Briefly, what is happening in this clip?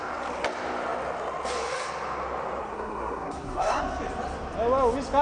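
Skateboard wheels rolling steadily over smooth concrete in a parking garage.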